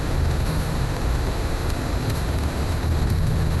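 Steady low background hum with a few faint keyboard clicks around the middle.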